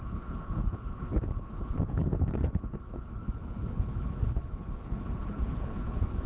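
Belt-driven rooftop exhaust fan running steadily on its newly fitted 2 hp three-phase motor: a low rumble with a steady high whine, and wind buffeting the microphone. A few light clicks about one and a half to two and a half seconds in.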